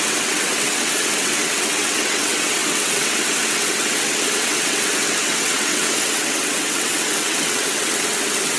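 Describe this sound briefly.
Cold spray gun running: heated compressed air at 140 psi carrying silicon carbide powder out of the nozzle at supersonic speed, a loud steady hiss. It starts abruptly as the nozzle is switched on.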